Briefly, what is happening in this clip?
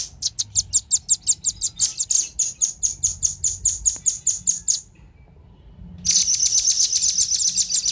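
Velvet-fronted nuthatches, male and female, calling.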